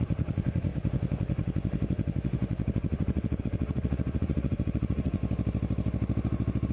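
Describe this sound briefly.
Kawasaki Ninja 650R's parallel-twin engine running at low revs on a slow ride, steady.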